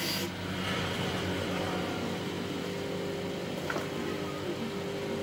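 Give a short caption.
Bench grinder sharpening a knife blade.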